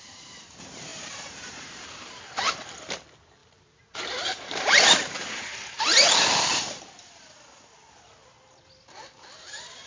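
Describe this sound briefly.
Hobao Hyper ST Pro RC truggy's brushless electric motor whining and rising in pitch in repeated bursts of acceleration.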